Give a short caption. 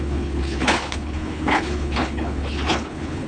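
CAT 304E CR mini excavator's diesel engine running steadily as its steel bucket digs into rocky soil around a stump.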